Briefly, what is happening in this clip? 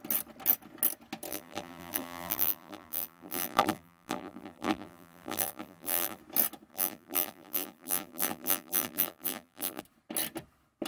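Small hand ratchet clicking in quick, uneven runs of strokes as it tightens the bolt holding a trailer-wiring ground wire's ring terminal to the car body.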